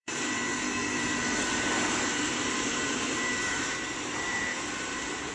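BYFO BYL 1600 spiral duct machine running, forming metal strip into spiral duct: a loud, steady mechanical noise with a steady high whine. It starts about a quarter second in.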